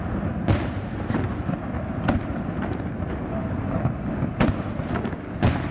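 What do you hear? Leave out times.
Aerial fireworks display: a long irregular series of shell bursts banging, some trailing off in an echo.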